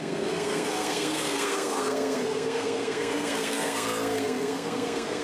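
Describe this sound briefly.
NASCAR Camping World Truck Series race trucks' V8 engines running at speed around the track, the engine pitch wavering as they lap. Trucks pass close several times, each pass a brief surge in the sound.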